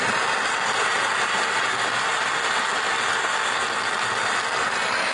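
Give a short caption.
Gasless flux-core MIG welding arc from a MultiPro MIG-MMA/TIG 160A-SC inverter welder running 0.8 mm wire at about 99 A.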